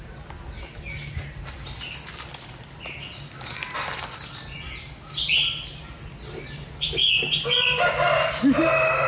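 A rooster crows once near the end, one long call held for about two and a half seconds, the loudest sound here, over a steady low hum. Short high chirps come and go before it.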